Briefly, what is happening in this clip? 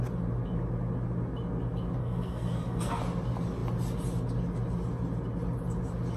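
Steady low hum of a running ceiling fan, with a few faint soft rustles and taps of trading cards being handled.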